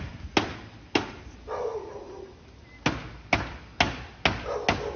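Repeated sharp bangs, roughly two a second, of blows struck on a parked car. They pause for about two seconds in the middle, where a short cry is heard.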